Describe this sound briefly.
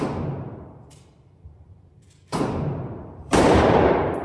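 Gunshots at an indoor shooting range: about five shots at irregular intervals, two of them much louder than the rest, each trailing off in echo off the range's concrete walls.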